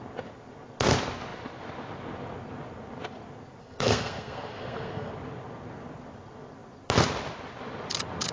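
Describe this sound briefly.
Aerial firework shells bursting one at a time.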